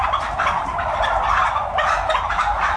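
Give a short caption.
A large flock of domestic white turkeys gobbling all at once: a dense, unbroken chorus of many overlapping calls.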